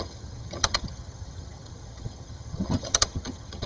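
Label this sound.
dirt bike kickstart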